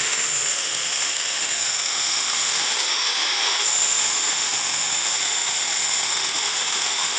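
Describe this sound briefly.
Electric rotary hammer drill boring holes into a masonry wall: a steady, dense hammering rattle.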